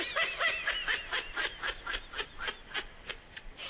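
Rapid, high-pitched snickering laughter: a quick, even string of short laugh pulses.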